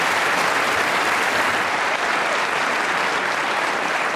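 Studio audience applauding, an even, sustained clapping.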